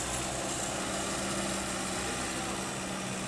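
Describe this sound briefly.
Fiat tractor's diesel engine working under load.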